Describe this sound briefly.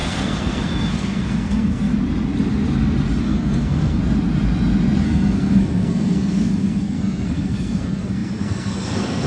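Freight cars rolling past at a grade crossing: a steady rumble of steel wheels on rail.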